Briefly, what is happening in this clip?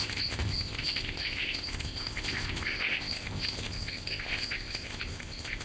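Campfire crackling with scattered pops, over a low steady rumble.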